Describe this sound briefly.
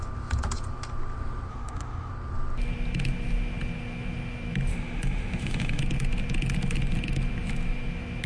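Typing on a computer keyboard: irregular runs of keystrokes with short pauses between them.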